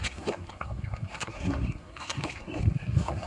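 Lake water lapping and splashing in the shallows close to the microphone, with irregular small splashes as a common pochard drake dips its head to feed, growing busier toward the end.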